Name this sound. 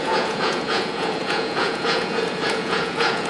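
model train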